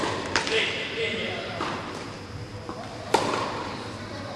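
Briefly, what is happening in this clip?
Tennis balls struck by rackets in a rally on an indoor court.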